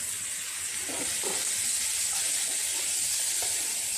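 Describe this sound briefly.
Chopped onions and tomatoes sizzling steadily in hot oil in a nonstick frying pan, with a few light scraping strokes as a wooden spatula stirs them.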